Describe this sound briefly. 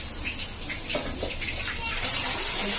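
Light clinks and scrapes of metal spatulas in steel pans over a steady hiss.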